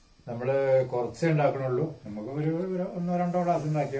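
A man speaking, with nothing else heard.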